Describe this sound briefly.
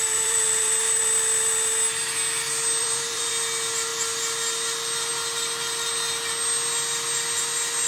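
Handheld electric rotary nail drill running steadily with a small burr, grinding down thickened toenails.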